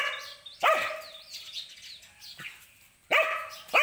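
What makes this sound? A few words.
dog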